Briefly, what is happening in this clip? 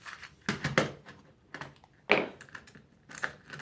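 Plastic housing and metal contact parts of a mains isolator switch clicking, rattling and knocking as it is handled and taken apart by hand. The clicks come irregularly.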